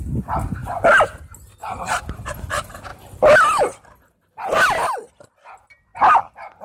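Dogs barking in rough play, about seven loud barks spaced irregularly roughly a second apart, some sliding down in pitch.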